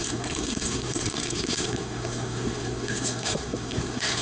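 Small plastic zip-lock bag crinkling, with scattered light clicks, as an LED diode is taken out of it, over a faint steady low hum.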